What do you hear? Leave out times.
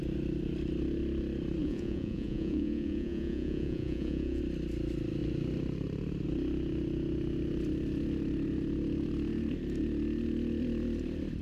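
Husqvarna four-stroke single-cylinder dirt bike engine running loud and steady under way on a dirt trail, its pitch rising and falling with small throttle changes, with a couple of brief easings-off. It is heard close up from the bike itself.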